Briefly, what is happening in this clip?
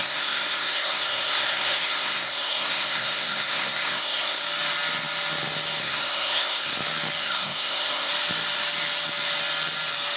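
Angle grinder running steadily with its abrasive disc grinding down a silver bar: a constant motor whine under a rough, hissing grind that waxes and wanes as the disc is pressed onto the metal.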